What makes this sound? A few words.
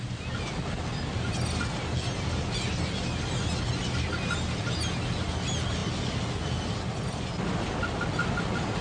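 boat engine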